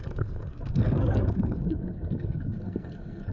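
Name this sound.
diver bubbles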